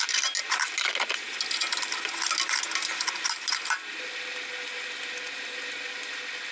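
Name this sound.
furnace parts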